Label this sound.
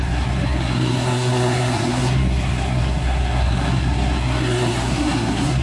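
tractor engine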